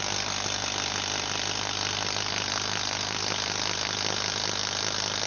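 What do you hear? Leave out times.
Bosch 12-volt impact driver hammering a 6-inch Spax screw into a dense spot in a wood round, a steady rapid rattle of impacts under load.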